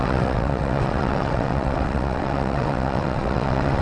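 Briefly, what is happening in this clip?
Steady engine hum and tyre-on-road noise of a vehicle driving along a road.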